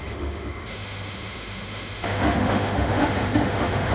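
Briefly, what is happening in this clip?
1962 Constructa K4 washing machine tumbling a wet load: water sloshing in the drum over the motor's low, steady hum.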